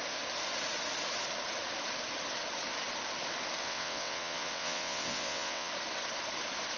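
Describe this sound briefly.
Whitewater rapids on a small forest river rushing steadily: an unbroken hiss of churning water, with little low rumble.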